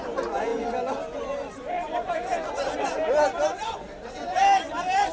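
Crowd chatter: many overlapping voices of a pressing throng of press photographers and onlookers talking and calling out at once, with two loud shouts near the end.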